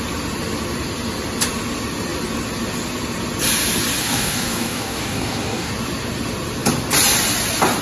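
High-frequency blister welding machine with a rotary turntable running: a steady low hum, a burst of air hiss about three and a half seconds in, then two sharp clunks with another short hiss near the end as the press and table cycle.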